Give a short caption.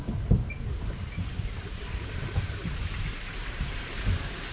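Heavy wind rumble on the microphone of a moving recumbent trike.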